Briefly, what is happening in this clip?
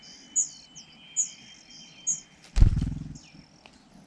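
Rufous-bellied niltava nestlings begging at a feeding visit.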